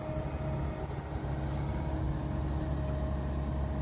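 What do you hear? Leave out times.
Caterpillar E120B tracked excavator's diesel engine running steadily under load with a steady whine on top, as it digs and loads dirt and rocks into a dump truck.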